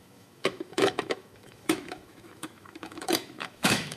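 Plastic clicks and knocks from a mini food processor as toast slices are pushed into its clear bowl and the red lid is fitted and locked on, with the loudest snap just before the end. The motor is not yet running.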